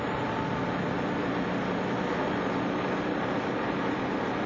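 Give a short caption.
Eagle Model 10 coach's diesel engine running under way.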